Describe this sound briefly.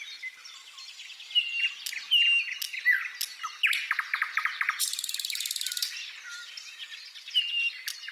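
Thrush nightingale singing.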